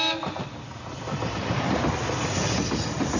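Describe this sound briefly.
JR Shikoku 2000 series diesel trains running past in several separate takes, with engine and wheel-on-rail noise that swells and falls as each train passes.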